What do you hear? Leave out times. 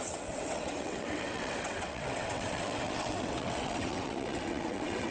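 Vietnam Railways D20E diesel locomotive passing close.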